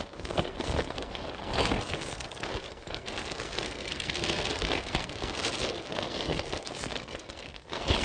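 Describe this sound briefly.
Heavy greenhouse-grade polyethylene sheeting rustling and crackling continuously as it is pulled taut and handled over the tunnel hoops.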